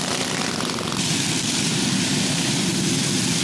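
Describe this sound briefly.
Several go-kart engines buzzing steadily as a pack of karts races around a dirt oval.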